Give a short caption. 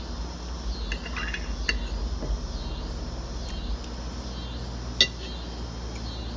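Metal fork clinking and scraping on a ceramic dinner plate as spaghetti is eaten from it, with a few sharp clinks.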